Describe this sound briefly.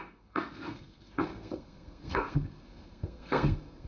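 Kitchen knife slicing through zucchini on a wooden cutting board.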